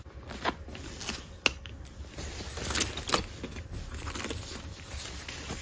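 Rustling and crinkling of packing tissue with light clicks as a new leather flap handbag and its wrapped chain strap are handled, busiest about three seconds in.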